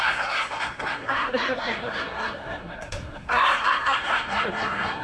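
Audience laughing together, with a dip about two and a half seconds in and a fresh, louder wave of laughter just before four seconds.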